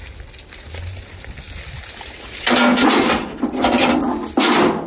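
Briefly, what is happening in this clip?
Steel tie-down chain rattling and clanking as it is handled and hooked between the trailer and the truck.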